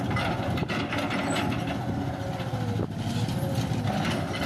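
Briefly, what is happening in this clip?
Kobelco SK200 hydraulic excavator's diesel engine running steadily while the bucket crunches and scrapes through broken concrete rubble, with many short knocks.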